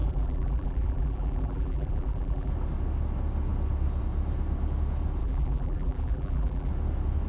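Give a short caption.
Caterpillar C13 ACERT inline-six diesel of a 2009 NABI 416.15 transit bus running at a steady pitch, heard from the rear seats inside the bus as a strong, even low drone.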